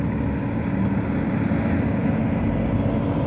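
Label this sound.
motor grader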